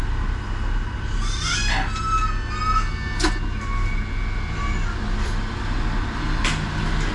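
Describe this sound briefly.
Škoda 39T tram heard from on board: a steady low running rumble.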